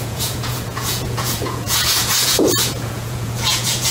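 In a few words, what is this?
paintbrush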